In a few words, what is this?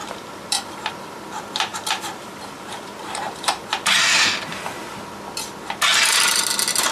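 RC toy car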